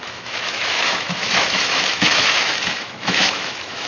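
A gift bag rustling and crinkling as a large boxed toy is pulled out of it, with a couple of light knocks from the box.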